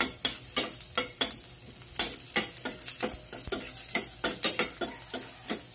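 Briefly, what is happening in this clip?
Diced white onion sautéing in hot oil in a stainless steel pan, a low sizzle under a metal spoon stirring it.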